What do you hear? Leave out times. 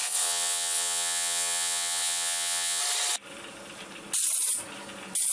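Pressure washer jet blasting the rusty air compressor pump's cylinder block clean: a loud steady hiss of spray.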